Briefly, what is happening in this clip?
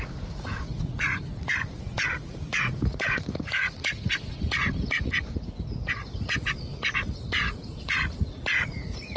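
Mallards quacking close up.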